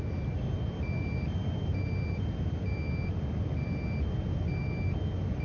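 Low-battery warning beeping from a DJI Mavic Mini's controller: short beeps alternating between a higher and a lower pitch, about two a second, over a steady low rumble. The drone's battery has reached a critically low level.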